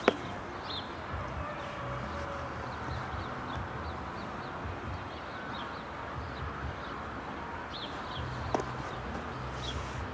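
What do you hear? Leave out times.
Small birds chirping again and again over faint outdoor background noise and a low uneven rumble.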